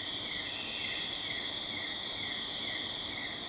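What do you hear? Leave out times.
Chorus of rainforest insects: several high-pitched trills layered together.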